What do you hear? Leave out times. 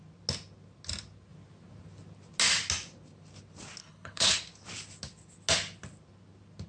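Plastic snap clips of a ThinkPad X240 screen bezel clicking into place as the bezel is pressed down around the lid, a dozen or so sharp clicks at irregular intervals.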